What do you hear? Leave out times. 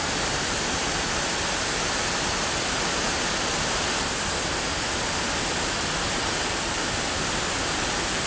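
Heavy rain pouring down in a downpour: a loud, steady, even hiss that does not let up.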